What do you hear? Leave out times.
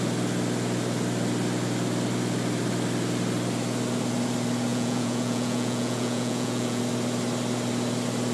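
Beechcraft Bonanza's piston engine and propeller droning steadily in cruise, heard inside the cabin.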